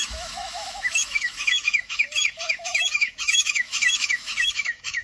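Birds chirping: a fast run of short high chirps, with two brief lower warbling calls, one near the start and one about halfway through.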